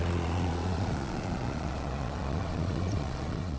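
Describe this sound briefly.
Diesel tractor engine working under load in deep mud.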